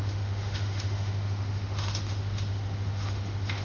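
Light clinks and taps of plates, cups and utensils as people eat, scattered a few times a second, over a steady low hum.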